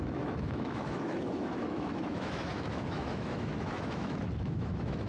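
Steady rushing noise of riding a snowboard downhill: wind buffeting the microphone, mixed with the board sliding over snow.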